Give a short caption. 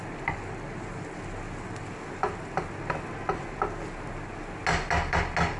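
Wooden spatula stirring and scraping a thick masala in a nonstick frying pan, with light clicks scattered through and a steady hiss beneath.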